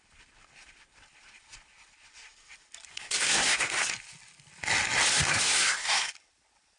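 Two loud bursts of rustling and scraping on an action camera's microphone as it is handled and set down in snow: the first about three seconds in, the second longer one about a second later. After that the background noise drops away.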